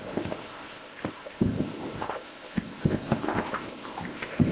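Small tour boat being paddled along an underground cave river: scattered small knocks, drips and splashes of water over a steady hiss, growing busier near the end.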